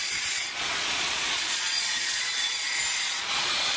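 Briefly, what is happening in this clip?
Small angle grinder grinding down the TIG root weld on a 3-inch stainless-steel pipe joint, a steady scraping hiss.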